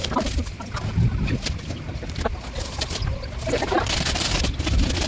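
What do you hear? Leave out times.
A plastic fan rake scraping and dragging over dry dirt and leaves in strokes, with scattered clicks and two longer scratchy sweeps.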